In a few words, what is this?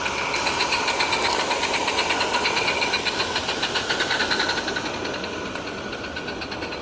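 steam locomotive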